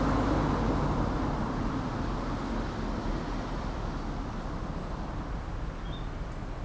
remscheid, kräwinklerbrücke: parkplatz - the city, the country & me: parking
rider on a horse, cars passing by, barking dogs
the city, the country & me: november 10, 2013